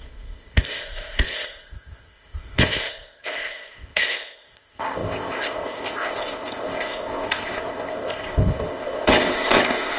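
M16-pattern rifle fired in single shots on an outdoor range: four shots about a second apart in the first half, then three quicker shots about half a second apart near the end.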